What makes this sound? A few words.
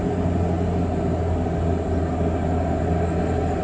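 truck engine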